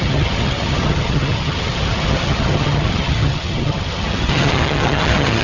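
Steady rushing noise of a 70-metre waterfall crashing into its pool at close range, with the heavy spray and wind buffeting the microphone. The noise gets louder and brighter about four and a half seconds in.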